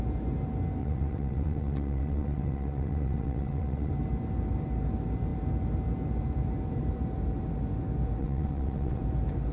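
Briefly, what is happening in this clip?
Airbus A319-100 cabin noise on approach, heard from a window seat over the wing and engine: a steady rumble of engine and airflow with a constant hum running through it.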